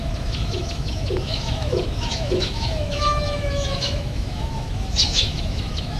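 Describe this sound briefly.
Birds chirping and calling outdoors, with many short high clicks and a few wavering, falling calls.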